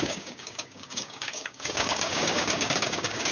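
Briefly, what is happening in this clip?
Domestic pigeons in a loft.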